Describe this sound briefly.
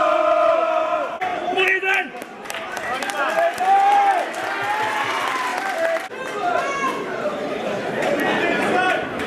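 Football crowd shouting and chanting, many voices overlapping.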